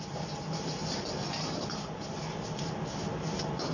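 Vegetable noodles stir-frying in a wok over a high gas flame: a steady sizzle with the metal ladle scraping and tossing them against the wok, over a steady low hum.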